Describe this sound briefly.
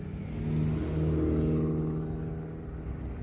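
Car engines rumbling in slow traffic.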